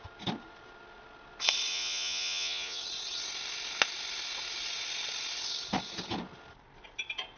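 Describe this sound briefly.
TIG welding arc on stainless steel tube joints: four short welds, each a steady hiss that starts and cuts off abruptly.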